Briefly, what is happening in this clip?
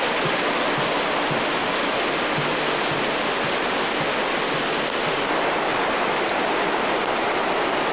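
Steady rush of running water from a river.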